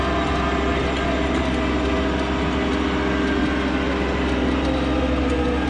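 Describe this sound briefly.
Mahindra 1626 compact tractor's three-cylinder diesel engine running steadily as the tractor drives along, heard close up from the operator's seat.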